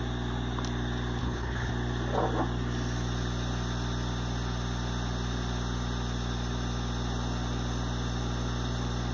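Hot air gun of a budget soldering station blowing steadily, a low hum with a hiss of air, as it shrinks heat-shrink tubing over soldered wires.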